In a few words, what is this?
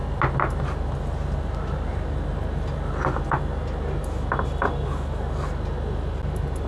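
knife chopping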